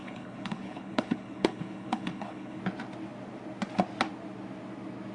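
Light, irregular plastic clicks and taps as a plastic container is tipped and knocked against a plastic tub while chopped red onion is shaken out, over a faint steady hum.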